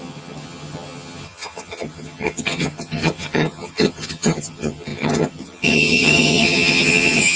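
Light metallic clicks and taps from small parts being handled with tweezers in an aluminium mini-engine cylinder head. Then, past the halfway point, a small electric screwdriver's motor runs with a steady high whine, driving the head screws.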